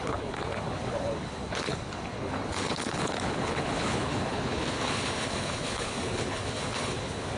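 A few faint clicks and light knocks from ingredients and packaging being handled, mostly in the first half, over a steady low background hiss.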